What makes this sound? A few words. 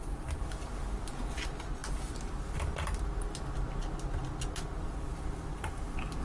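nuts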